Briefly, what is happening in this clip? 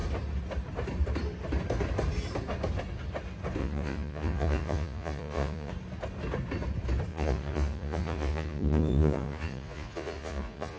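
Train cars rolling past, their wheels clattering steadily over the rails.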